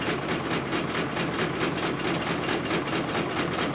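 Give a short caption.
Frame sawmill (gang saw) running empty: the reciprocating saw frame goes up and down in a fast, even rhythm, driven by an electric motor through a flat belt and flywheels. The machine has just been started again after standing unused for about seven years.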